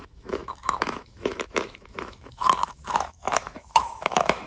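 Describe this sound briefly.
Repeated bites and chewing of wet chalk coated in chalk paste: dense, irregular wet crunches as the chalk breaks between the teeth.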